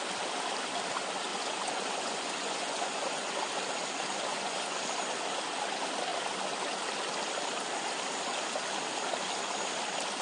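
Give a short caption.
A river flowing, a steady, even rush of water.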